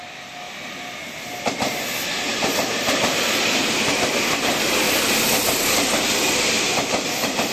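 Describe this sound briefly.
Tobu Tojo Line electric train approaching and passing close by, its noise building.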